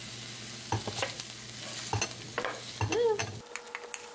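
Food still sizzling in a hot stainless steel skillet while a wooden spatula scrapes it out into a bowl, with repeated scrapes and knocks of spatula on pan. The sizzle cuts off suddenly near the end.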